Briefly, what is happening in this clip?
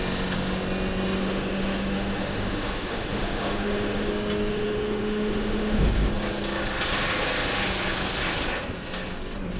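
Renault Clio Cup race car engine at full throttle, heard inside the cockpit.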